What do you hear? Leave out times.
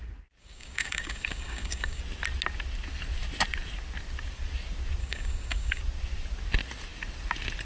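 Metal clinks and scrapes of crampons and climbing gear on snowy rock during a winter scramble, over a steady low wind rumble on the microphone.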